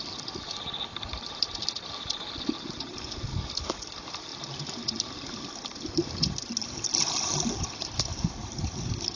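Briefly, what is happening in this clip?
Water heard underwater through a submerged Panasonic FT2 waterproof camera: muffled sloshing and bubbling, with irregular low thumps and a steady crackling hiss.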